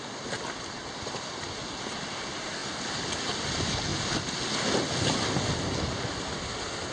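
Rushing whitewater of a mountain river rapid, with waves splashing against the bow of an inflatable raft, loudest about three and a half to five and a half seconds in.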